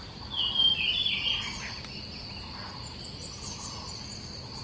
種瓜路, 草湳桃米里 - Birds singing
Birds called, Birds singing
Zoom H2n MS+XY